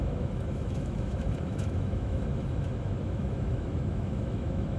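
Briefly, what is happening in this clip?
Steady low rumble of a jet airliner's engines at low ground power during taxi, heard inside the passenger cabin, with a steady hum over it.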